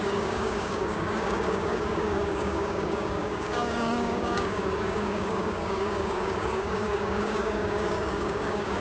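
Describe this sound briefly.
Steady, even hum of a mass of honeybees buzzing together, the droning of a bee colony.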